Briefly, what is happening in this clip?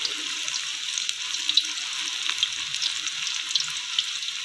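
Batter-coated potato slices deep-frying in hot oil: a steady sizzle with constant fine crackling, while the slices are turned over with a fork.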